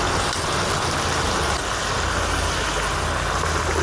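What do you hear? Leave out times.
Shami patties simmering in tomato sauce in a pot: a steady bubbling sizzle with scattered pops.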